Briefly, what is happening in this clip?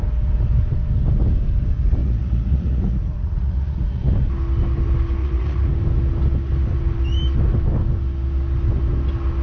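Tractor engine running steadily, heard from the cab as a low, continuous rumble.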